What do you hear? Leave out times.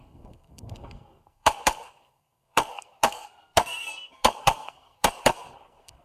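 Semi-automatic pistol firing about fourteen shots, mostly in quick pairs, with short pauses between groups as the shooter moves; movement rustle fills the gaps.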